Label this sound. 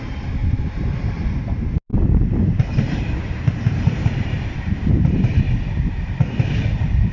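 train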